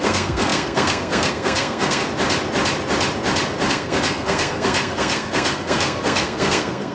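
Konica Minolta bizhub press production printer making a rapid, even clicking, about four clicks a second, while it warms up after a restart; the clicking stops abruptly about six and a half seconds in, leaving a steady machine hum. It is a noise the owner has never heard from this printer before.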